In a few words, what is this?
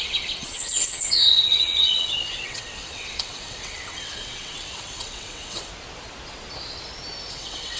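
bird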